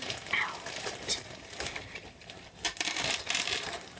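Small hair elastics clinking and rattling in a clear plastic tub as it is handled, a run of light, irregular clicks.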